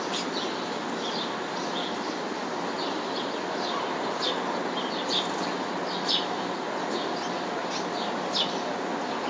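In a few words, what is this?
birds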